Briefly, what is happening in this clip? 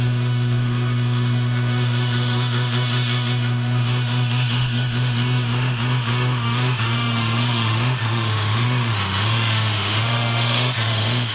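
John Deere tractor's diesel engine under full load, pulling a weight sled: a loud, steady deep drone.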